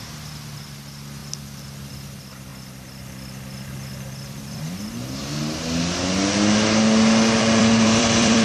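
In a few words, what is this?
ultralight aircraft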